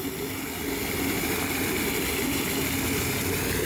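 A steady, low engine drone, growing slightly louder about a second in.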